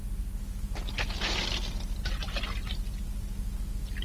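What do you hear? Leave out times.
Water scooped with a metal hamam bowl and poured, splashing in several short bursts.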